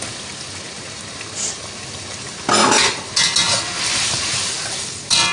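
Metal spatula stirring chicken meat into chilli paste frying in a metal wok: a faint sizzle at first, then scraping and clattering against the wok from about three seconds in, with one sharp, ringing clang near the end.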